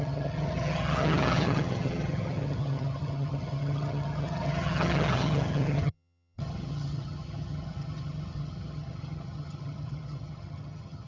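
Motor vehicles passing on a nearby road: two pass-bys, each swelling up and fading away, about one and a half and five and a half seconds in, over a steady low engine hum. The sound cuts out briefly just after the second pass.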